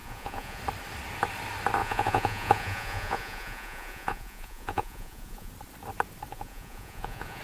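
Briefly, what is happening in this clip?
Wind rushing over an action camera's microphone in flight on a tandem paraglider: a steady low rumble and hiss, with scattered clicks and taps throughout.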